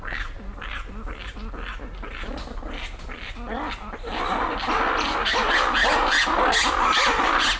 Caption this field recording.
inside the safari park area - a scream of an lemure then some footsteps on the stoney walkway, international sound scapes - topographic field recordings and social ambiences